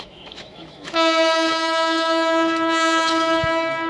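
Railway locomotive horn sounding one long, steady blast that starts about a second in.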